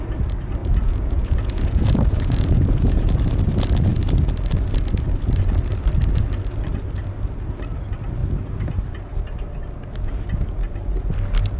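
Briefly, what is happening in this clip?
Riding a bicycle over pavement: wind rumbling on the microphone over steady tyre and road noise, with a few sharp knocks and rattles spread through as the bike rolls over bumps and cracks.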